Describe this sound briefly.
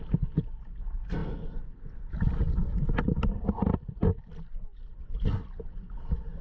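Underwater sound through an action camera's housing on a breath-hold spearfishing dive: low rumbling water noise with scattered clicks and ticks.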